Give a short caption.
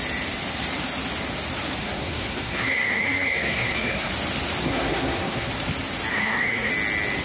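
Heavy rain pouring steadily onto a waterlogged field.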